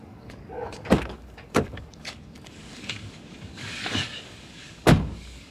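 Car door of a Mercedes-Benz coupe being shut, the loudest knock, about four and a half seconds in. Two earlier knocks come about a second and one and a half seconds in, over faint background noise.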